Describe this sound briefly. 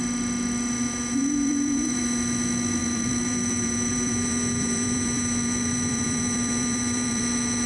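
Electric drive motor and its controller running in reverse, speeding up: a steady electric hum under whining tones that climb slowly with the motor's speed.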